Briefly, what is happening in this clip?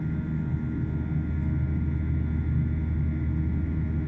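Boeing 737-800 cabin noise in flight, heard from a window seat beside the wing: the CFM56-7B turbofans drone steadily over the rush of airflow.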